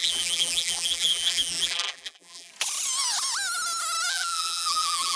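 Homelite XL two-stroke chainsaw cutting, its sound sped up by the time-lapse into a high, wavering whine. The sound drops out briefly a little past one and a half seconds in, then the saw comes back at a lower, steadier pitch.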